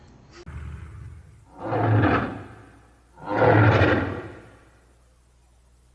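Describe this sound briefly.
A man laughing.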